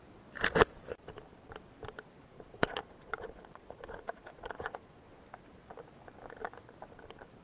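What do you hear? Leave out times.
Irregular clicks, crackles and knocks heard underwater.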